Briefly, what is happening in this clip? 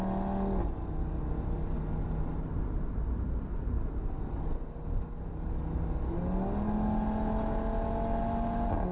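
Sports car engine and road noise heard from inside the cabin at motorway speed.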